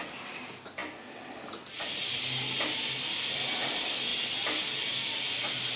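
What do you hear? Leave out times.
Small K'NEX electric motors driving a train of plastic gears, a whirring clatter with light clicks.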